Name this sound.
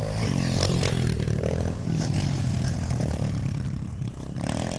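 dirt bike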